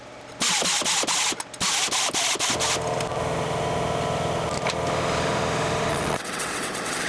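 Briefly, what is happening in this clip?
Metal-fabrication power tools running in short stretches one after another.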